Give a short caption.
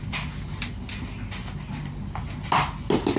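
Small knee-hockey ball hitting and bouncing on a hardwood floor.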